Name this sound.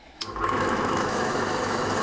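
drill press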